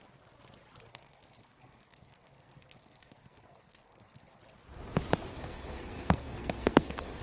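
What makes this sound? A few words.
rain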